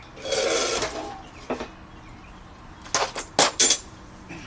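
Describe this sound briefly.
Metal hand tools clinking and clattering as a hand rummages through a plastic toolbox: a string of sharp knocks.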